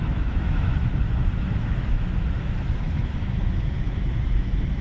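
Steady roar of heavy ocean surf breaking, a deep rumble under an even rushing hiss.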